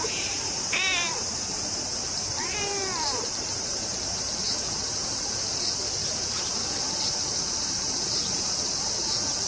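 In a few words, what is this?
cat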